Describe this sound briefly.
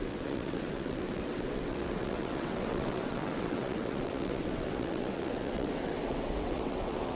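Rough surf breaking on a sandy beach: a continuous rush of breaking waves and foam that swells and eases.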